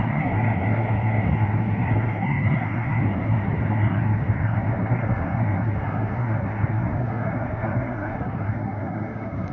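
A car driving along a road, with steady engine and tyre noise and a faint steady whine. The noise fades gradually over the last few seconds.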